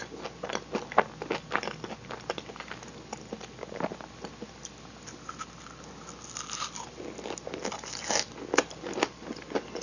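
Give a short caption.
Close-up biting and chewing of Portuguese-style egg tarts: the flaky puff-pastry shell crackles and crunches between wet mouth sounds.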